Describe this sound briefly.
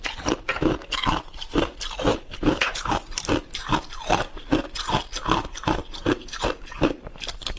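Thin, clear ice being bitten and chewed, picked up close by a clip-on microphone: a dense, fast run of crunches and cracks.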